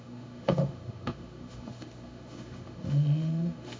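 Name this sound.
woman's voice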